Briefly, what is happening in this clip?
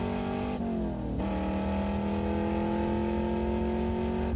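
1969 Chevrolet Corvette C3's V8, fitted with side-mount exhaust pipes, heard from inside the cabin as the car accelerates hard. The engine note rises steadily in each gear.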